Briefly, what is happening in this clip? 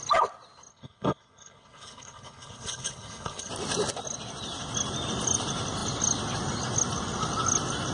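A dog barking.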